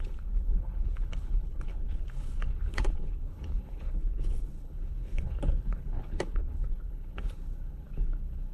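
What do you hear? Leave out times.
Jeep Wrangler driving on a snow-covered off-road track: a steady low rumble of engine and tyres.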